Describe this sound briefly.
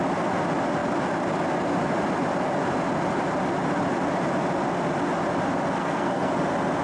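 Steady rushing cabin noise of a Boeing 737-800 in flight, heard inside the cabin: the hum of its CFM56 turbofan engines mixed with airflow over the fuselage.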